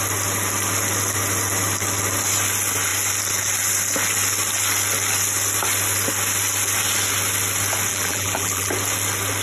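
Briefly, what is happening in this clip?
Cubed potatoes sizzling in hot oil in a kadai, stirred with a spatula that now and then knocks against the pan.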